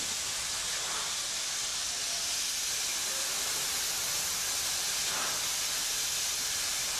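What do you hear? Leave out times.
Steady hiss of steam escaping from the stationary NSWGR class 38 Pacific steam locomotive 3801.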